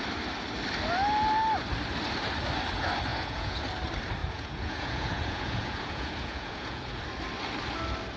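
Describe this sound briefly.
Steady rumbling clatter of a long metal roller slide's rollers spinning under a rider going down.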